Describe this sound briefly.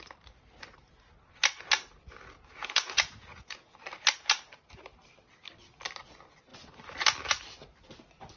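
Irregular sharp plastic clicks and snaps with brief scraping as a brush cutter's nylon-cord trimmer head is handled and its nylon line is pulled through the head.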